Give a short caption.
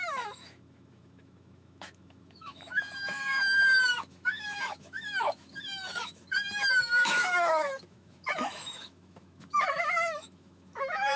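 A dog howling and whining in a series of long, wavering cries with shorter yelps between them: separation distress at being left without its owner.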